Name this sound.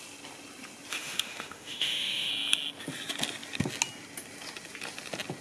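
zoom motor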